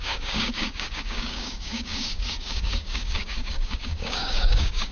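Blue shop towel scrubbed hard back and forth on a rubber tire sidewall in quick, repeated strokes, rubbing off dried spray-on bedliner overspray.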